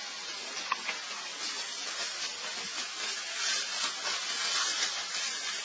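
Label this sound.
hiss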